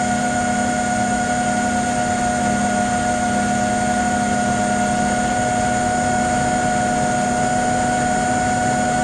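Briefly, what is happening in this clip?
6S FPV drone's brushless motors and propellers running steadily in flight.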